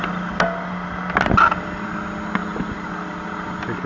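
A few sharp clicks and knocks over a steady low hum, with the loudest about half a second in and a quick cluster about one and a half seconds in.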